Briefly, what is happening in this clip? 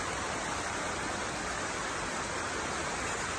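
Steady rush of a small mountain stream tumbling over rocks in little cascades.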